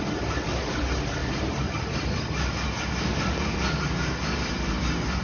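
Steady low rumble of a running engine, with a sharp knock near the end.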